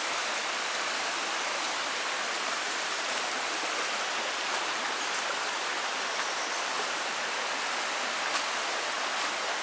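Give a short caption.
Steady, even rushing ambience of tropical forest.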